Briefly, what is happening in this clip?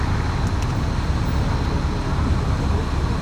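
Steady road and traffic noise heard from a moving open-top tour bus.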